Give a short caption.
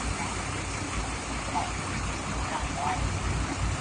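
Bus terminal ambience: a steady low rumble from large bus engines.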